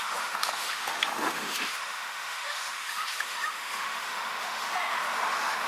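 Small lake waves lapping and splashing against shoreline rocks: a steady watery hiss dotted with many small, sharp splashes.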